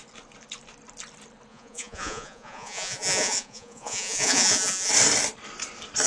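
A person slurping noodles from a bowl: three long, noisy slurps in the second half, with softer mouth and utensil clicks before them.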